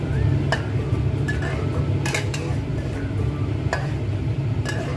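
A metal spoon stirring and scraping scrambled eggs in a nonstick pan, with light sizzling. A few sharp clicks of the spoon against the pan, the loudest about two and a half seconds in, sit over a steady low hum.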